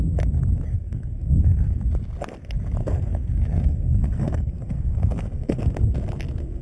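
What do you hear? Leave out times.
Footsteps crunching on loose rock and gravel, with wind buffeting the microphone.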